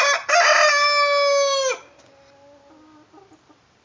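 Rooster crowing once, about two seconds long: a short first note, then a long held note that drops off sharply at the end. Fainter, lower calls follow.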